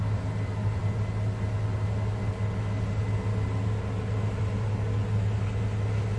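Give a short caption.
Case IH 7230 Axial-Flow combine harvester running steadily while harvesting barley.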